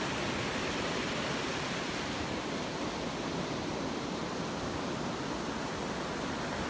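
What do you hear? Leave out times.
Ocean surf washing onto a beach, a steady rushing noise.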